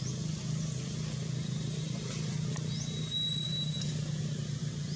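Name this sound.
engine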